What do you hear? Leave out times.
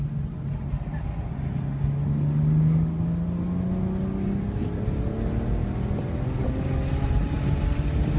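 BMW 335i's turbocharged inline-six heard from inside the cabin under hard driving, its engine note climbing in pitch through the gears several times and dropping back between pulls, over a steady rumble of road and wind noise.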